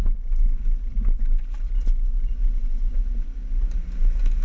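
Four-wheel drive's engine running with a steady low rumble, heard from inside the cab, as it crawls along a rough dirt track; a few sharp knocks and rattles come from the body as it jolts over bumps.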